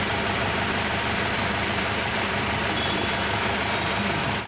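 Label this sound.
background noise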